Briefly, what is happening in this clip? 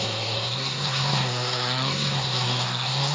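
Backpack petrol brush cutter running as it cuts grass, its engine pitch wavering up and down with the throttle.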